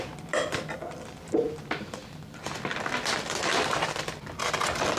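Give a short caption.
A plastic vacuum-sealer bag rustling and crinkling as it is handled.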